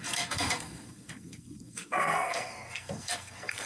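Ozark Trail knife blade carving an oak spoon blank: a run of short sharp clicks as it bites the wood, with a longer scraping stroke about two seconds in.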